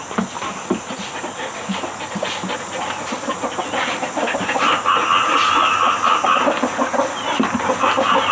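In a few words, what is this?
chicken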